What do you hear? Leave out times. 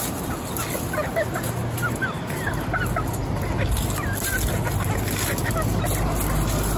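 A small flock of chickens, a rooster and hens, clucking softly as they feed, with many short rising chirps scattered throughout.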